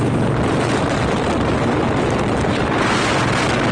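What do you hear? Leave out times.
Motorcycle engines running steadily at cruising speed, with heavy wind rush on the microphone.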